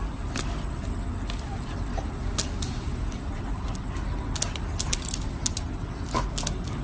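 Scattered light clicks and taps of a dog pawing at a fidget spinner on a hard tile floor, over a steady low rumble.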